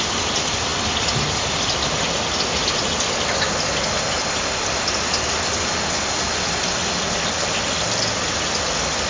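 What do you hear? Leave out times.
Water boiling off the top of the Galden in a homemade vapor-phase soldering tank, a steady bubbling hiss with faint scattered pops. The water has to boil away before the Galden beneath it can heat up to its own boiling point.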